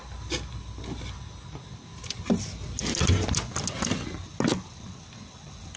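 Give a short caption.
Rubbing and scraping handling noise.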